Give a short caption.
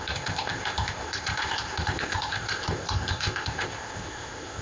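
Typing on a computer keyboard.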